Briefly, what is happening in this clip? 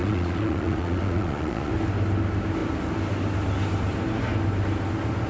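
Offshore vessel's engines and machinery running with a steady low drone and a constant hum, over the rush of sea water along the hull.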